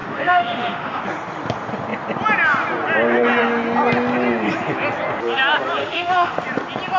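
Shouting voices of players and spectators across an outdoor football pitch, with one long held call in the middle lasting over a second. A few sharp knocks of the ball being kicked come through between the calls.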